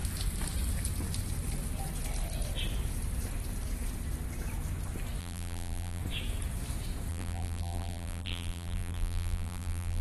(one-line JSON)
{"title": "鹽埕區新化里, Kaoshiung City - Walk", "date": "2014-05-14 06:31:00", "description": "Birds singing, Morning pier, Sound distant fishing, People walking in the morning", "latitude": "22.62", "longitude": "120.28", "altitude": "4", "timezone": "Asia/Taipei"}